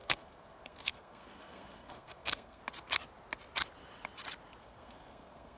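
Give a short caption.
Fixed-blade knife whittling a green stick into a tent peg.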